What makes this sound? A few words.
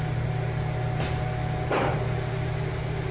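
robot arm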